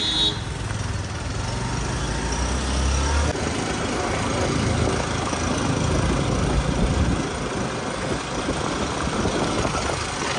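Wind rushing on the microphone over a two-wheeler's engine and road noise while riding along a mountain road, with a brief beep just after the start.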